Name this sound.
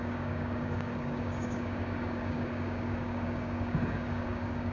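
hum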